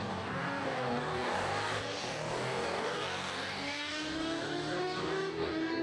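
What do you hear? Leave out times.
Dodge Challenger SRT8's V8 and a sport motorcycle accelerating hard side by side down a drag strip, both engines revving up through the gears, pitch climbing and dropping back at each shift.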